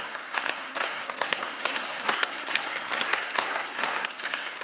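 Crowd applauding: dense, steady clapping of many hands.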